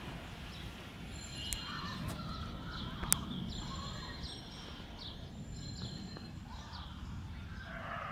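Birds chirping over a steady low background rumble: repeated short falling chirps, with a couple of rougher calls. One sharp click about three seconds in.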